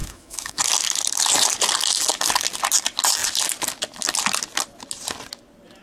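Foil wrapper of an Upper Deck Ice hockey card pack being torn open and pulled apart by hand: a dense crinkling and tearing that starts about half a second in and stops near the end, with a soft thump just before it.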